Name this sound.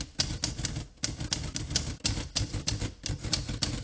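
typewriter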